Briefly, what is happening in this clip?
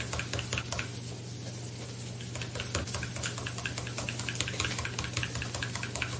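Metal blending fork beating eggs into milk in a glass measuring cup: quick, uneven clicks and scrapes of the tines against the glass.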